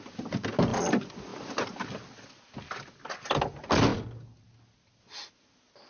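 A car door being opened, with clicks and shuffling as someone climbs out, then shut with one loud thud about four seconds in.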